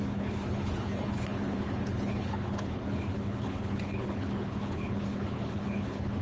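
Steady low hum, with a few faint clicks and knocks as a compression tester's hose is screwed by hand into a spark plug hole.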